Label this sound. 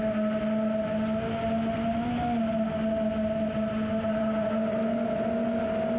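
drone motor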